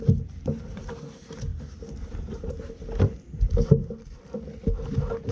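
Handling noise from a roll-up tool pouch of steel punches and chisels being folded shut: rustling and rubbing, with irregular soft knocks as the tools shift inside. The loudest knocks come about a third of a second in and again around three and four seconds in.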